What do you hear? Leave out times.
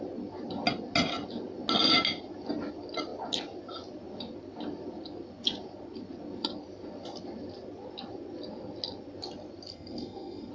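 A metal spoon and fork clink and scrape on a plate, with chewing in between.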